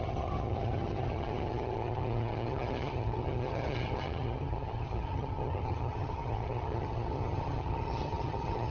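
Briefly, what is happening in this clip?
Rapid-transit train running at speed, heard from inside the passenger car.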